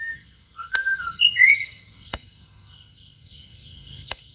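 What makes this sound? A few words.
songbird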